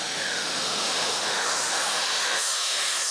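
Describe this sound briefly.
Radio-controlled model jet's engine.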